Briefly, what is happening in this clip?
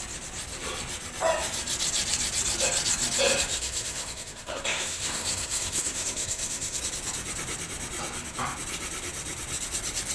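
Colour pencil shading on paper.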